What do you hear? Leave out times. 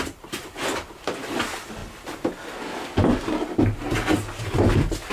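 Cameras and camera gear being set down into wooden OSB drawers and the drawers slid in and out: a string of irregular knocks, thunks and short scrapes of wood and equipment.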